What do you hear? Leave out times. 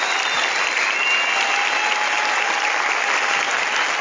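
A large concert-hall audience applauding steadily after an orchestral performance, with voices calling out over the clapping.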